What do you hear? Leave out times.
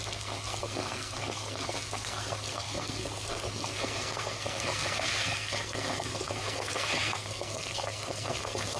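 Pot of vegetable broth at a rolling boil: faint bubbling with many small irregular pops, over a steady low hum.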